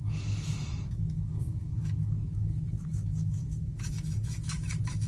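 A watercolour water brush swishing and scrubbing paint in a plastic palette well for about a second, then rubbing and dabbing over the paint cakes with a run of small scratchy ticks near the end, under a steady low hum.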